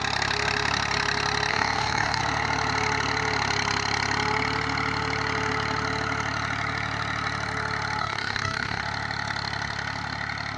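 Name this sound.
tractor engine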